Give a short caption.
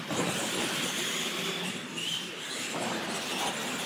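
R/C monster trucks launching and racing on a smooth concrete floor, their tyres squealing and motors running.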